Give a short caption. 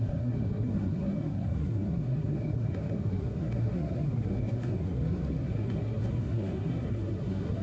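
Airliner engines at takeoff power, heard inside the passenger cabin: a loud, steady rumble through the takeoff roll and liftoff.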